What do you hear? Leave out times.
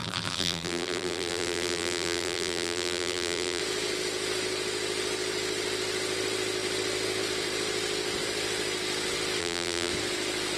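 Toyota 86's FA20 flat-four engine starting through a Zeta Performance cat-back exhaust.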